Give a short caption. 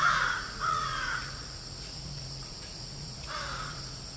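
Raspy, rapidly pulsing animal calls in five bouts.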